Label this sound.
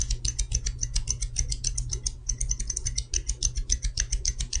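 keyboard switch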